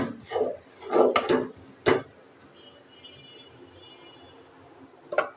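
A cooking spatula scraping fried vegetables out of a metal wok and into a steel bowl: four quick scrapes in the first two seconds, then a single clink near the end.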